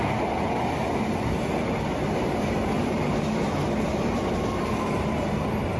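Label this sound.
train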